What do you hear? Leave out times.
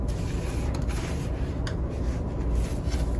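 A shrink-wrapped vinyl LP being handled, its plastic wrap crinkling and card sleeve rubbing.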